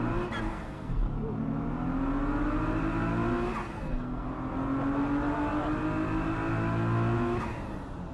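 Nissan Z (RZ34) twin-turbo 3.0 V6 pulling hard at full throttle: the engine note climbs in three runs with quick upshifts about 1 s and 4 s in, then the driver lifts off near the end.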